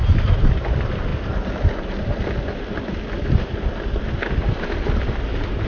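Bicycle tyres rolling over a packed dirt and gravel trail, a steady crackling hiss with scattered small clicks, with wind on the microphone that is heavier in the first half-second.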